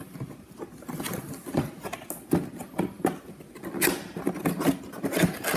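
Cardboard box being handled and its lid lifted off: rustling and scraping with a series of sharp knocks and taps, the loudest about one and a half, two and a half and three and a half seconds in.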